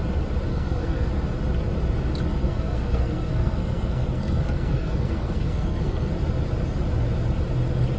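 A car's air conditioning running, a steady low rumble and whir.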